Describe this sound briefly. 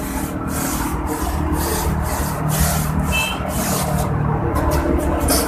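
A paintbrush scrubbing paint onto a rough, cracked plaster wall in repeated scratchy strokes, over a low background rumble.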